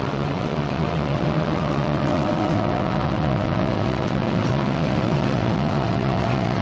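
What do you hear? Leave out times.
A coach's engine and road noise heard from inside the cabin while driving: a steady drone with no breaks.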